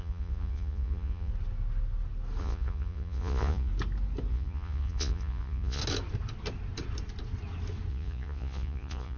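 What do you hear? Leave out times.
Scattered metallic clicks and knocks as the lug hardware and screws of a main circuit breaker are handled and fitted.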